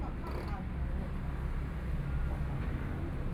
Fuji Rd., Hualien City - In front of the convenience store
In front of the convenience store, Traffic Sound, Chat, Fighter flying through
Binaural recordings
Fu'an Road, Hualien County, Taiwan, 27 August 2014, 20:06